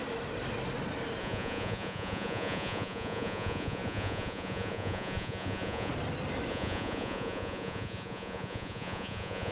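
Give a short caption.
Double-stack intermodal well cars rolling past close by: continuous loud wheel-on-rail noise, with a whining squeal that keeps coming and going and an occasional sharp knock.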